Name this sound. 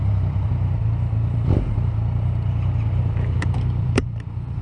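motorcycle engine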